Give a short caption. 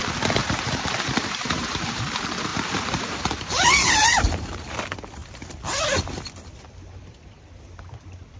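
Steady rain drumming on a thin nylon tent, heard from inside.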